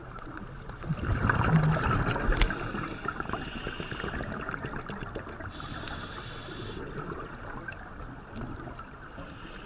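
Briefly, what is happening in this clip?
Muffled underwater sound through a GoPro Hero 3's waterproof housing: a steady hiss and rumble of water.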